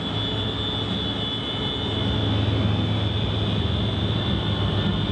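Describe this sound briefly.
Many tractor and farm-machine horns sounding all at once in a large exhibition hall, a loud, steady, unbroken din: the traditional horn-sounding (Abhupen) that marks the close of the trade fair.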